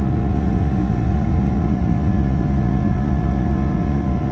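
Boeing 777-300's Rolls-Royce Trent 800 turbofans at takeoff thrust, heard from inside the cabin: a loud, steady rumble under a drone of several fan tones, as the jet rotates and lifts off.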